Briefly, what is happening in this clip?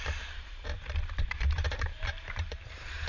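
Hockey skates carving and scraping on the ice while a stick taps and drags the puck in quick, irregular clicks, over a low rumble of wind on the microphone.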